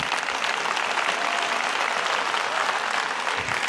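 Large audience applauding, a dense, steady patter of many hands clapping.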